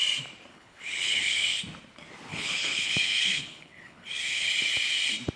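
A person's breathy hiss, repeated in strokes of about a second with short pauses between, roughly every two seconds.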